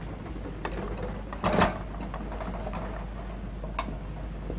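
China and silverware on a tea tray clinking and rattling as the tray is carried across and set down: scattered light clicks, the loudest just under two seconds in and one sharp click about four seconds in.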